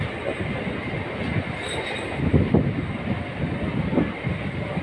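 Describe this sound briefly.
Local passenger train carriage running along the track, heard from its open doorway: a steady rumble with irregular louder surges of wheel clatter.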